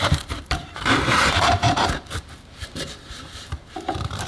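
Sandpaper strip rubbing and scraping as it is wound by hand onto the metal drum of a Jet 18-36 drum sander while the drum is turned, in uneven surges with a few light clicks.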